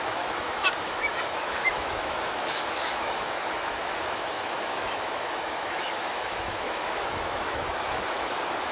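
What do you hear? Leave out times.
Steady rushing noise of surf and wind on a rocky coast.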